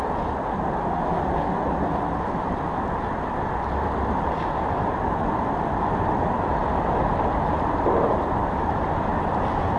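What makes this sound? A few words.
bridge traffic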